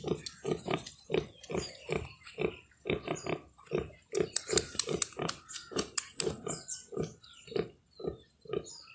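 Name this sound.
pig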